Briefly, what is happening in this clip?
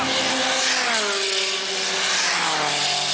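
Two cars passing at speed one after the other, engines pulling hard. Each engine note drops in pitch as the car goes by.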